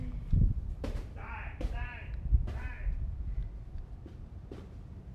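Bare-fist punches landing on a hanging papier-mâché piñata: several separate dull knocks spread over a few seconds, with shouting between them.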